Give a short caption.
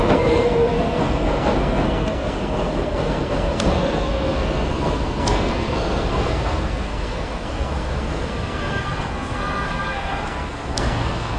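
Elevated subway train on the 7 line's steel el structure overhead.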